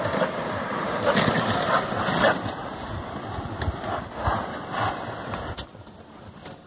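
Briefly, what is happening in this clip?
Garden hose spray nozzle hissing out a fine mist of water, swelling into louder surges several times.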